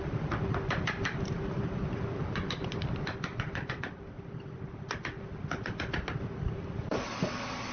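Runs of sharp clicking taps as a hand tool works against the inside of a turned wooden vase. About six and a half seconds in, a drill press motor takes over with a steady whine, and a tone in it slides down in pitch near the end.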